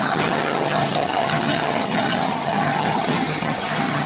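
A gerbil's plastic exercise ball rolling across a hardwood floor, rolling continuously with a fast uneven flutter. There is one sharp knock about half a second in.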